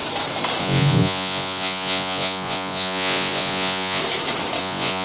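Plastic-wrapped packets of naswar crinkling and rustling, with many small clicks, as they are handled and tipped out of a metal bowl onto a pile.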